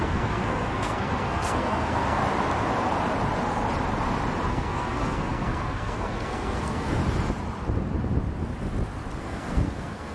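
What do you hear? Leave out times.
Engine of a high-reach demolition excavator running steadily.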